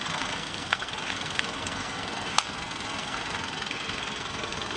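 Steady vehicle engine and road noise with a few short sharp clicks or knocks; the loudest comes about two and a half seconds in.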